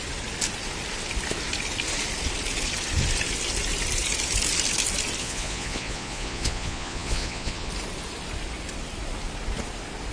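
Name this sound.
trickling water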